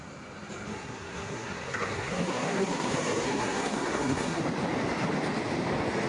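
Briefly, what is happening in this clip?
Passenger express train hauled by an Alsthom diesel-electric locomotive (ALS 4101) running through the station at speed without stopping.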